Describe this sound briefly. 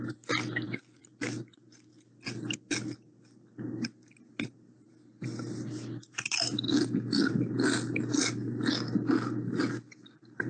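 A person chewing crunchy food: quick runs of crunches.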